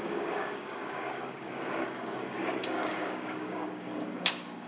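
Corded electric pet clippers running with a steady buzzing hum, with two sharp clicks, about three seconds in and again about four and a half seconds in.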